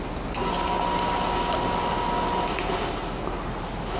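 A smoke generator switching on with a click, then a steady high whine for about two seconds over a thinner, higher whine that carries on, with a few light ticks, as it starts puffing white smoke.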